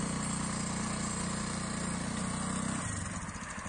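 Quad bike engine running steadily at low speed while towing a loaded trailer, dropping to a lower, uneven idle about three seconds in.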